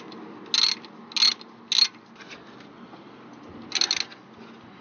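Ratchet wrench clicking in short back-strokes as the brake line bolt is screwed into a new brake caliper over fresh crush washers. Four quick bursts in the first two seconds, then one more about four seconds in.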